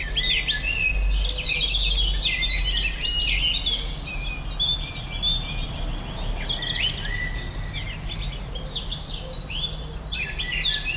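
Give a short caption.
Many birds chirping and singing at once, a dense chorus of short overlapping calls and trills that never pauses, over a steady low rumble.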